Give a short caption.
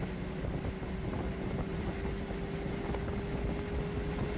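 Stock 2019 Mazda MX-5 Miata's 2.0-litre four-cylinder engine driven hard on a race track, heard over heavy wind and road noise. Its pitch climbs slowly in several long pulls.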